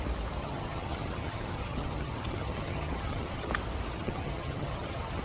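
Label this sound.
rain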